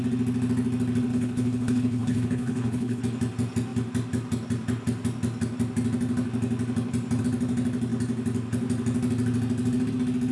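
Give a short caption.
Honda Supra's four-stroke single-cylinder engine running through a DOS jigsaw racing muffler: a steady idle.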